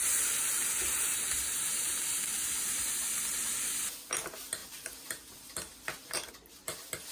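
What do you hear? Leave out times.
A metal fork clinking and scraping in a small ceramic bowl as a sauce is mixed.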